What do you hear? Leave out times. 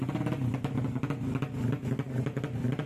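A 200 cc underbone drag-race motorcycle engine running loud and steady at a fast idle.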